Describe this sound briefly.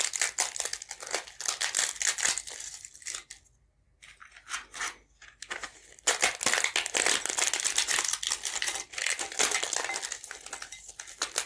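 Dry, crisp flatbread being snapped and crumbled by hand into a bowl of soup, in several bursts of dense crackling with short pauses between.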